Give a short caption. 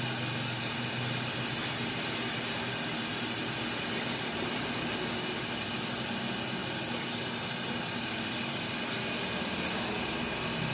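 Optician's hand lens edger motor running steadily.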